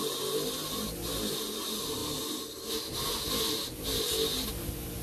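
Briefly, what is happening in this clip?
Electric bench grinder running, its wire wheel scraping and rasping against a small metal part held to it to brush off rust, in short passes with brief breaks as the part is turned.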